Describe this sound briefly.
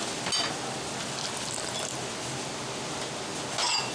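Ladle and mesh noodle strainer clinking against bowls and pots in scattered clusters while noodle soup is being assembled, over a steady background noise.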